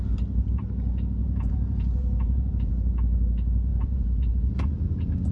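Car turn-signal indicator ticking evenly, about two to three ticks a second, as the car makes a U-turn, over the low steady rumble of road noise inside the cabin.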